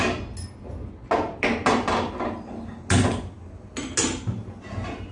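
Gas stove burner being lit with a handheld gas lighter, its knob turned: a run of about eight sharp, irregular clicks and knocks, some with a brief hiss after them.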